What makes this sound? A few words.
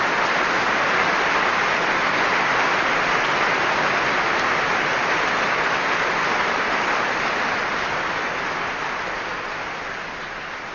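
applause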